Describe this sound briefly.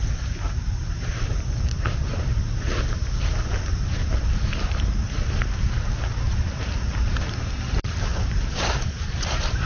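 Dogs and a person moving through grass: scattered footfalls, rustling and small clicks over a steady low rumble, with no barking.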